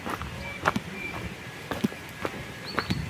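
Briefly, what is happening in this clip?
Footsteps on a dry dirt forest path strewn with leaves and twigs.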